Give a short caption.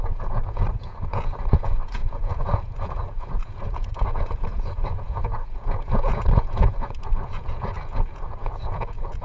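Mountain bike riding fast over a rough dirt trail: a steady rattle and knocking of the bike and camera mount.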